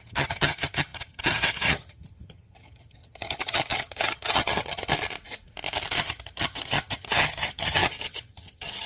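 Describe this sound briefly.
Velcro (hook-and-loop) pads being ripped off a Velcro base.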